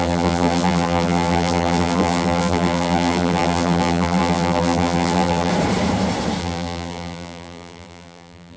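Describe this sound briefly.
Cochran vertical boiler being blown down: the blowdown valve is opened and boiler water and steam rush out of the discharge pipe in a loud, steady rush, clearing sediment from the bottom of the boiler.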